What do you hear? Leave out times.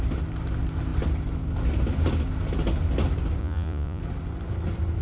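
Cabin sound of an Alexander Dennis Enviro400 double-decker bus (E40D chassis) on the move.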